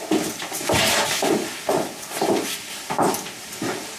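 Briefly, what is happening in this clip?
A series of irregular soft knocks, clicks and rustles in clusters with short pauses, like handling and movement close by in a small room.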